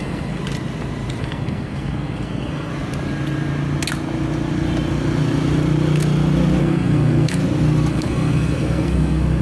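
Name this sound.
wood splitting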